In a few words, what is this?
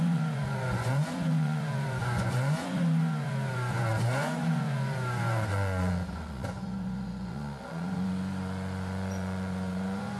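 car engine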